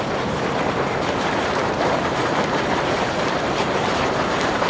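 A geyser spouting boiling water and steam close up: a steady rushing hiss with the spatter of falling water.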